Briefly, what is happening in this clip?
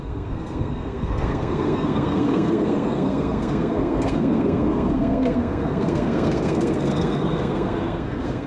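Alstom Citadis tram passing close on curved track.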